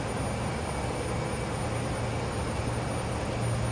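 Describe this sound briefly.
Diaper production line running.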